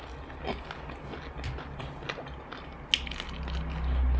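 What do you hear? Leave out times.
Crunching and chewing of crispy battered fried chicken, picked up close by a clip-on microphone, with scattered sharp crackles of the crust as it is bitten.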